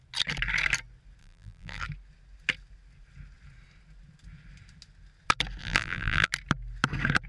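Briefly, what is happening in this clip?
Branches and twigs brushing, scraping and snapping against clothing and the camera as someone pushes on foot through dense undergrowth.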